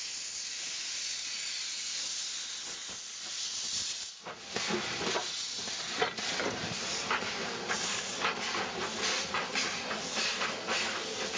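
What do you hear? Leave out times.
Soviet Eu-class (Эу) 0-10-0 steam locomotive blowing steam from its cylinder drain cocks: a loud, steady hiss.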